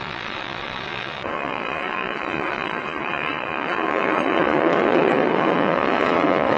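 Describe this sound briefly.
Lockheed Martin F-22 Raptor's twin turbofan jet engines.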